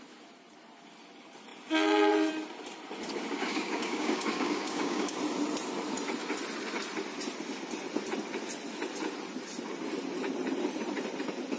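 Diesel-hauled passenger train (the Progo) blows a short, loud multi-note horn blast about one and a half seconds in. Its carriages then run past close by with a steady rumble and regular clickety-clack of the wheels over the rail joints.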